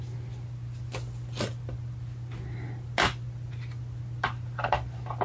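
Rubber stamps and an ink pad handled on a craft table: a few light taps and clicks, and one sharp knock about three seconds in, as a stamp is inked and pressed or set down on the paper.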